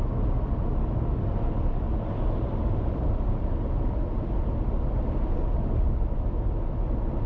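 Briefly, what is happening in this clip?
Steady road noise of a car cruising at highway speed, mostly a low rumble, with a faint steady tone running through it.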